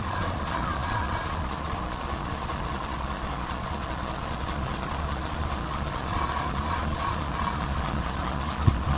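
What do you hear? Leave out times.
Diesel engine of a MAN KAT 1A1 6x6 truck running steadily.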